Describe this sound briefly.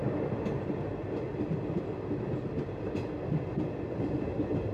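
Passenger train running along the track, heard from on board: a steady rumble with occasional wheel knocks and clacks.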